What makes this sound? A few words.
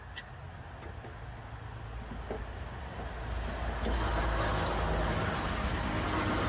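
door speaker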